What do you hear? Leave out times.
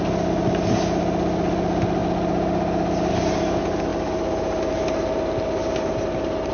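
A few sharp clicks and a short rustle of handling.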